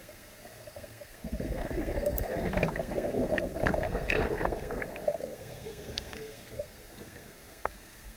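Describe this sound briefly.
A scuba diver's exhaled breath bubbling out of the regulator underwater.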